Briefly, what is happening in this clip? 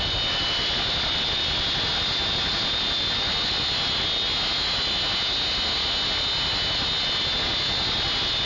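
Very loud, steady cabin noise of a CH-47 Chinook helicopter in flight with its rear ramp open: the rush of the twin rotors and turbine engines with a steady high-pitched whine over it.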